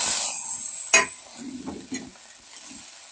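Thankuni-leaf fritters sizzling in oil on a hot tawa while a metal spatula turns them over. The sizzle is loud at first and drops away after a sharp clack of the spatula on the griddle about a second in, followed by soft scrapes and knocks as the fritters are flipped.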